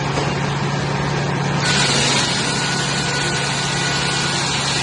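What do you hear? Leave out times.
Circular sawmill running, its large blade sawing featheredge siding boards from a log on the carriage, over a steady low hum.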